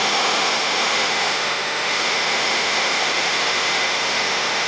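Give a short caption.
JetCat 160SE model jet turbine of an RC A-4 Skyhawk running, heard from the camera on board the plane: a steady rushing noise with a thin high-pitched whine.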